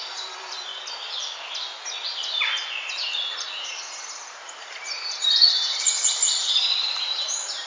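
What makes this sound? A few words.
bird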